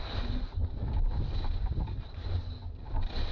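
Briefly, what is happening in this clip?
Wind rumbling and buffeting on a body-worn action camera's microphone during a fast ski descent, with skis scraping and hissing over the snow in irregular strokes.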